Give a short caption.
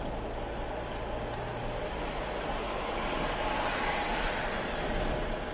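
Road noise inside a car cruising on a highway: a steady rumble of engine and tyres with a low drone, the hiss swelling briefly a few times.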